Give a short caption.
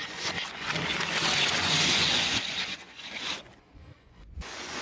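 Loose plastic puzzle-cube pieces rattling and a plastic zip-top bag crinkling as they are handled and shaken, a dense clattering that swells and fades, ending in a sharp knock after which it cuts off.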